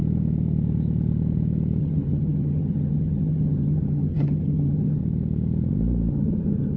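Suzuki Hayabusa 1340 cc inline-four motorcycle engine running steadily through its twin exhausts, then revved up briefly about six seconds in.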